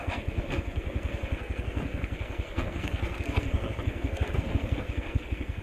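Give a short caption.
Motorcycle engine running at low revs, a steady rapid putter, with a few sharp knocks over it.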